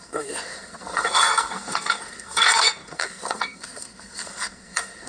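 A log scraping and knocking against a metal sawhorse as it is lifted into the holder: two short scrapes with metal clinks, the loudest about two and a half seconds in, then a single sharp click near the end.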